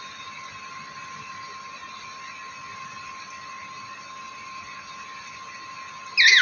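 One short, shrill lory call about two-thirds of the way through, sweeping steeply down in pitch, over a steady high-pitched hum.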